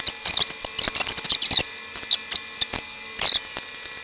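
Irregular computer-mouse button clicks, short and sharp, some in quick pairs and clusters.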